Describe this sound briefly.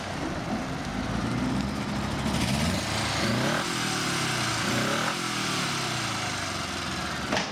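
Honda GL1000 Gold Wing's flat-four engine pulling away, its note rising and falling as it is revved through the gears.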